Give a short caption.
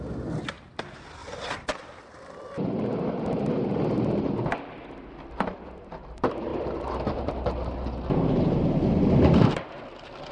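Skateboards on concrete: stretches of wheels rolling and trucks grinding along metal handrails, broken by several sharp clacks of boards popping and landing.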